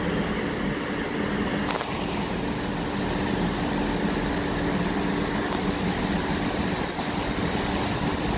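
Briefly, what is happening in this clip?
Class 158 diesel multiple unit drawing slowly into a station platform, its underfloor diesel engines droning steadily. Wind buffets the microphone.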